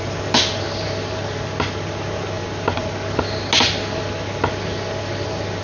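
Camcorder handling noise: about seven sharp clicks and knocks spread over four seconds, over a steady low hum from the camera.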